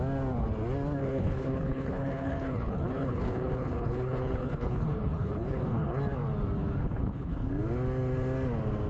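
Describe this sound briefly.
KTM 50 two-stroke dirt bike engine racing off-road.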